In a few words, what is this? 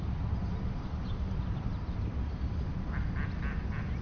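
duck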